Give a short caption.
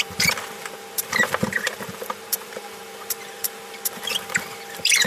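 DSLR camera shutter clicking again and again, with scattered rustles and handling noises.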